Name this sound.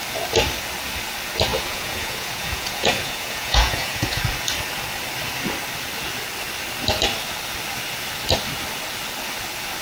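mouse click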